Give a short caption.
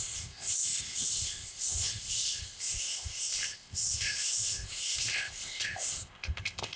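Spray paint hissing from a can in repeated short bursts through a cut-out stencil.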